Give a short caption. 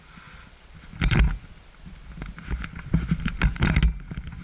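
Gusts of wind buffeting a helmet-mounted action camera's microphone.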